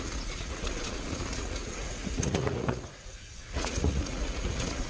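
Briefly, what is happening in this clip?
Mountain bike riding down a dirt trail: tyres rolling on dirt and the bike rattling, with several sharp knocks as it goes over bumps.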